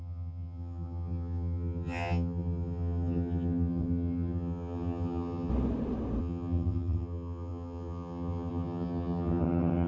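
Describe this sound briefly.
Bajaj Pulsar 220F single-cylinder motorcycle engine running at a standstill, its pitch rising and falling a few times with the throttle.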